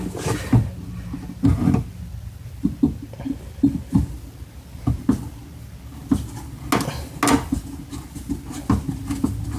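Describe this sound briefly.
Scattered small clicks and scrapes of a screwdriver turning a bumper screw while pliers grip the fastener to stop it spinning, metal tool tips on plastic.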